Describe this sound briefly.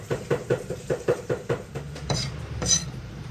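Heavy cleaver chopping onion on a wooden board: a few single knocks.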